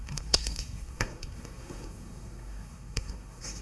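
Small hard objects handled on a table: a few sharp clicks and light taps, with a short soft hiss near the end, over a low steady room hum.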